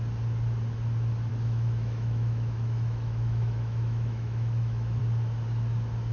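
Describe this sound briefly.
Steady low hum with an even hiss, unchanging throughout, like a motor or fan running.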